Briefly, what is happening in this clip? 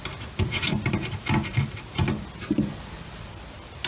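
Irregular light clicks and rustles of fingers twisting a wire lead onto a potentiometer's ground terminal inside an old car radio's metal chassis.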